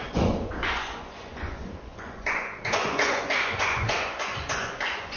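A dull knock, then a quick run of light, sharp taps, about four a second, that fade away near the end.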